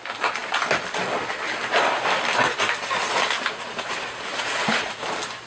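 Paper slips and the fabric of a shoulder bag rustling as a hand rummages inside it, with several sharp clicks and knocks, the loudest right at the start.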